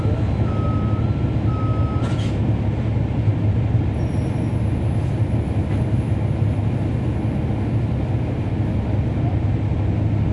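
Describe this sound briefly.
Bus's Cummins ISL9 diesel engine running steadily, heard from on board.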